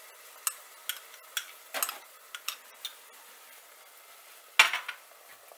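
Spoons and spatulas clinking, knocking and scraping against enamel saucepans and a glass bowl as a vegetable sauce is stirred and tomato puree is spooned in: a run of scattered sharp clinks, the loudest knock about four seconds in, over a faint sizzle.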